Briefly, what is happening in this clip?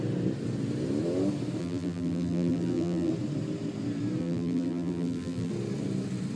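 Motorcycle engines idling in a dense queue of bikes, heard from inside a car.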